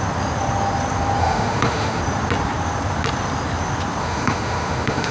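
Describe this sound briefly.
A basketball bouncing on a hard outdoor court.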